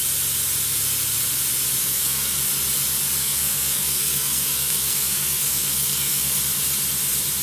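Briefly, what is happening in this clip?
Ingersoll Rand 7/20 towable diesel air compressor running at a steady note.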